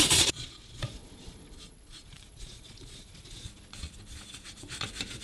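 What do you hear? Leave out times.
A spinning wire brush wheel grinds against the rusty ribbed metal body of an antique Peugeot Frères coffee grinder, stripping the rust.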